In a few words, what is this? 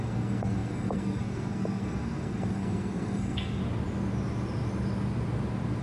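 flowerpecker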